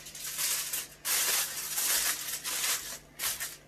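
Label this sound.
aluminium foil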